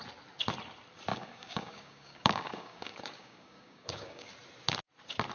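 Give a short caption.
A basketball dribbled on a hard court: a string of separate bounce thuds mixed with sneaker steps, at an irregular pace, cut off completely for a moment several times.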